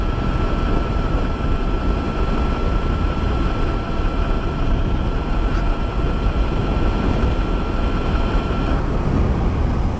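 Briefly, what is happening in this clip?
Ultraviolette F77 electric motorcycle at speed in Glide mode: heavy wind and road rush over a thin, steady electric-motor whine.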